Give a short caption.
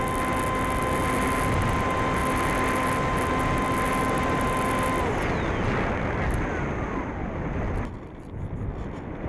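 Electric pusher motor of a Skysurfer RC foam glider, heard from the plane over heavy wind rush.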